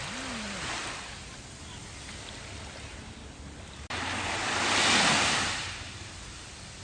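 Small sea waves lapping on a sandy beach: a soft wash about a second in, then the level jumps suddenly and a bigger wave surges up the sand, loudest about five seconds in, and drains away.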